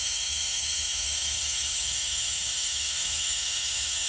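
Air-powered venturi coolant vacuum tool hissing steadily as compressed air rushes through it, drawing the car's cooling system down to a vacuum.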